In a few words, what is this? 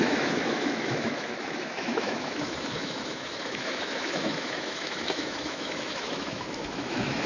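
waves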